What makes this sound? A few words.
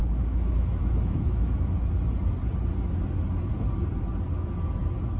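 truck horn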